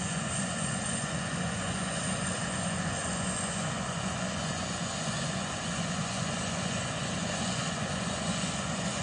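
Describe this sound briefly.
Airbus H145 helicopter's twin turboshaft engines and main rotor running on the ground during start-up: a steady whir with a high turbine whine, growing gradually louder.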